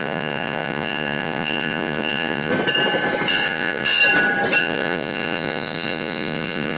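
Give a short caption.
A train passing close by at speed: a loud, steady rumble of wheels on the rails, with high squealing tones from the wheels drifting over it.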